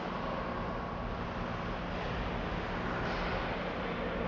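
Steady hum and rumble of an ice hockey arena during play.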